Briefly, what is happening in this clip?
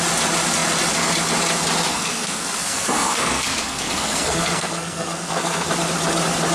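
Double-wire chain link fence machine running and weaving wire mesh.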